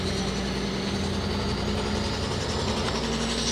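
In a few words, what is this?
tractor engine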